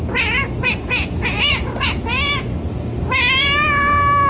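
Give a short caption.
Cat meowing insistently.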